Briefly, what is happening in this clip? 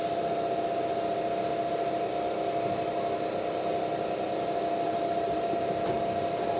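Steady machine hum: an even noise with a constant mid-pitched tone and a fainter high whine, unchanging throughout.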